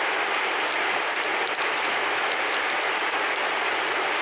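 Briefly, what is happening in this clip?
Steady rushing of a river, with scattered small, high ticks on top throughout.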